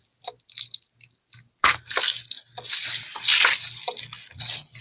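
Clear cellophane wrap on a pack of patterned paper crinkling and crackling as hands press and pull at it, with one sharp click just under two seconds in. The crinkling is densest midway.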